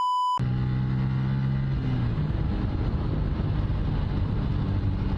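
A short high-pitched beep lasting about half a second, then a motorcycle engine running steadily. Its note shifts a little about two seconds in.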